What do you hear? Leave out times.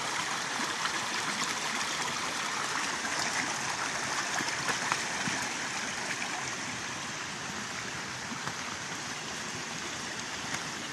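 Small rocky creek running over stones.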